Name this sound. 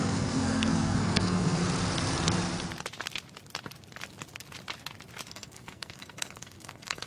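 grill sizzle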